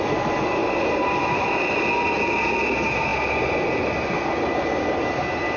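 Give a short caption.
Level-crossing warning bells ringing steadily.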